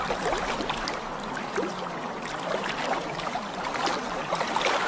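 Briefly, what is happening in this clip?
Recorded water ambience: continuous lapping and trickling water with many small splashes, thin, with almost no low rumble.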